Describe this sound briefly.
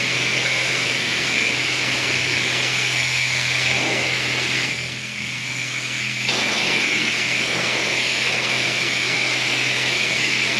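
High-pressure washer spraying steadily: a constant pump hum under a loud hiss of water.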